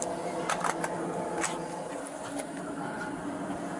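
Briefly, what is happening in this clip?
Steady machine hum of a stopped locomotive's running equipment, heard from inside the cab. Several sharp clicks and knocks of handling close to the microphone come through it.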